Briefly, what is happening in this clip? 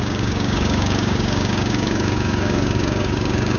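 Wheel Horse garden tractor engine running steadily while under way along a trail, heard up close from the driver's seat.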